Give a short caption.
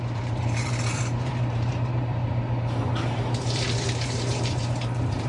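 Shower water turned on and running.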